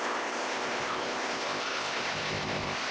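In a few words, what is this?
ocean waves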